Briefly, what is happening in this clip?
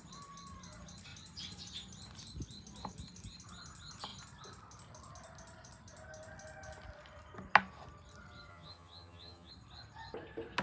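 Chickens clucking and calling on and off, with a few sharp knocks.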